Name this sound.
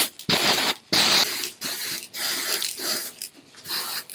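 spray can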